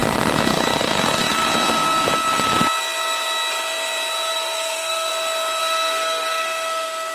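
Small geared DC motor driving the winch of a homemade toy crane, running with a steady whine. A rougher grinding layer under the whine cuts off suddenly about three seconds in, and the whine carries on.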